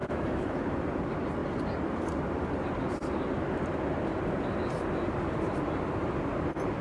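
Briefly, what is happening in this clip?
Steady roar of a Boeing 747-8 airliner cabin, with a few sharp clicks and knocks from a business-class tray table being released and pulled out.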